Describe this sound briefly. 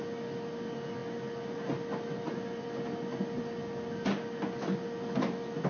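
Hand work on a sheet-metal car hood panel: a few sharp metallic clicks and clanks.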